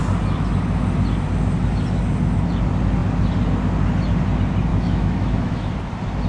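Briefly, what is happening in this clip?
Road traffic at an intersection.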